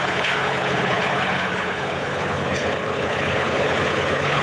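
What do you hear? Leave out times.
Menck M260 cable crawler excavator's engine running steadily at a low, even pitch.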